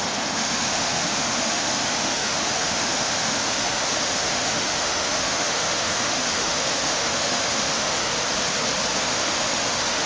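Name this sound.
stream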